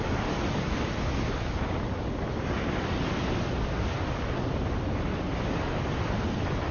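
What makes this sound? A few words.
wind noise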